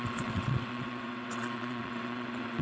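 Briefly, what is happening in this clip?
Soft, scattered chewing and mouth sounds of people eating fried street food by hand, over a steady electrical hum.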